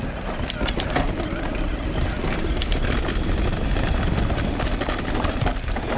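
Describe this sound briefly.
Norco Range e-mountain bike rolling down a dirt singletrack: tyre noise on the dirt and the bike rattling over the rough trail, with wind rumbling on the action-camera microphone.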